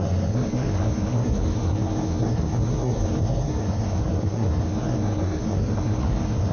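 Fast-flowing flooded mountain river carrying mud and stones: a steady, loud rush of water with a heavy low rumble.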